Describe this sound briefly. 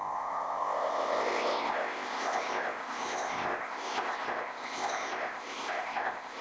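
Two express passenger trains passing at speed on an electrified main line. First an LNER express rushes past in a brief loud swell.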